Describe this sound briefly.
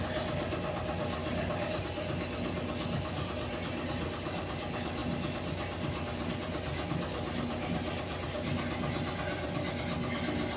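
Top-loading washing machine running with its lid closed: a steady mechanical running noise that holds even throughout.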